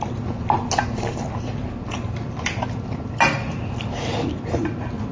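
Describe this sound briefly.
Two people eating soybean-sprout rice soup: chewing, with short clicks of metal spoons and chopsticks against stainless steel bowls.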